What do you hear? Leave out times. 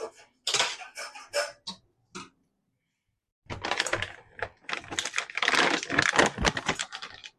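A few scattered clicks and knocks.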